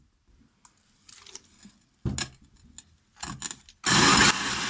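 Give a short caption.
Power drill running a carbide hole saw that grinds into a ceramic tile, the saw wobbling on its loose centre drill.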